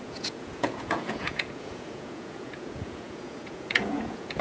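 A few faint, short clicks, a quiet stretch, then soft handling noise near the end as a small die-cast model car is picked up by hand.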